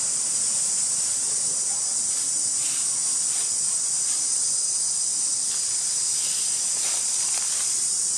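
Steady high-pitched drone of an insect chorus in the forest canopy, unbroken and even in level.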